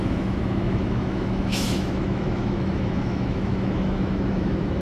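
Steady low hum with a low rumble underneath, and one short hiss about one and a half seconds in.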